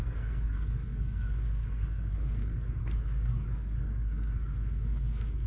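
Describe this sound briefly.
Steady low mechanical drone, like a running engine or generator, holding an even level throughout.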